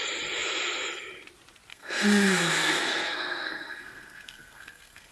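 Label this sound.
sigh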